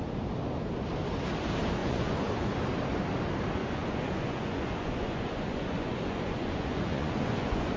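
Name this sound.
ocean surf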